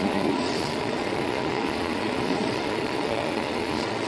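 FDNY fire engine's diesel engine running steadily as the pumper moves slowly at low speed.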